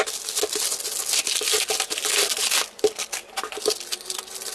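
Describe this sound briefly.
Plastic poly mailer crinkling and being torn open by gloved hands.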